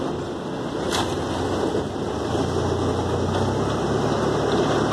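Engine of construction machinery running steadily during a concrete pour, with a low hum that swells about two and a half seconds in and eases off near the end. A single sharp knock about a second in.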